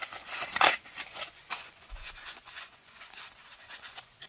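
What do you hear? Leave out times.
Shredded paper filler and packaging rustling and crackling as a hand lifts a cloth pouch out of a gift box and handles paper sample packets.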